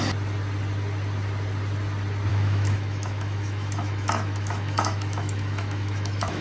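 Hot water poured from an electric kettle into a mug with a tea bag, with a few sharp clinks about two and four seconds in. A steady low electrical hum runs underneath.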